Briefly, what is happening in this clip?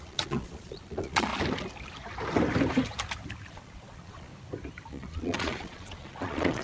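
Sculls of a four-person rowing boat working through calm water.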